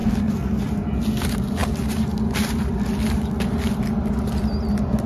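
Footsteps crunching and rustling through dry corn stalks and crop residue, in irregular steps, over a steady low hum.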